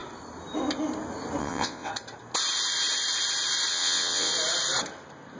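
Pneumatic ratchet running for about two and a half seconds with a steady loud hiss, between a few light metal clicks and taps, as it draws the new front hub assembly's bolts in.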